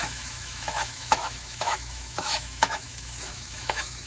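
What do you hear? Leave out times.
Ground beef sizzling in a nonstick frying pan as a metal spoon stirs it, with irregular scrapes and clicks of the spoon against the pan over a steady sizzle.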